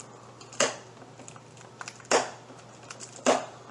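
Sharp cracks of a flimsy cardboard box being pried open by hand, three of them about a second and a half apart, with faint crinkling and ticks of the packaging between.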